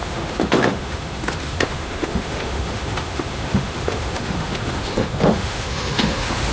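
Scattered knocks and bumps of someone moving about, then a window being worked open with a thin high squeak. Near the end the steady hiss of rain outside grows louder.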